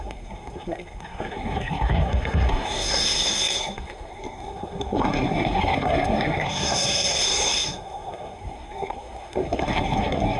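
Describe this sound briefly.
Scuba diver breathing through a regulator underwater: a short hissing inhale.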